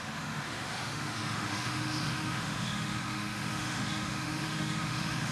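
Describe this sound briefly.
Outdoor ambience of small birds chirping over a low steady hum.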